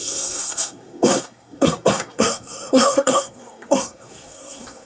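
A short hissing slurp of noodles, then a young man coughing hard about eight times in quick, uneven succession, a coughing fit while he has a mouthful of noodles.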